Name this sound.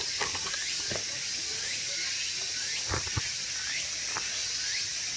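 ambience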